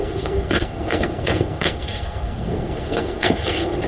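A deck of tarot cards being shuffled by hand: a run of sharp little snaps and flicks as the cards strike one another, with a short pause in the middle before a few more near the end.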